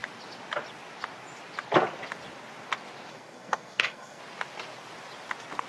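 A car door opening with a single loud clunk about one and a half seconds in, over a faint outdoor background with scattered light clicks.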